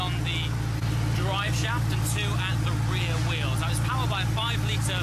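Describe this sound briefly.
A car engine idling with a steady, unchanging low hum, under the chatter of people talking around it.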